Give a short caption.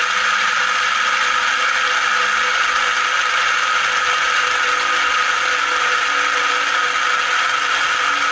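A loud, steady hum throughout.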